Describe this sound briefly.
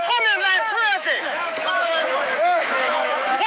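Several people's voices talking and exclaiming loudly over one another, an excited group of onlookers.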